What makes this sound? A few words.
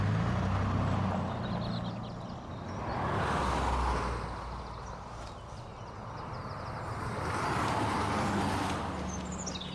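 car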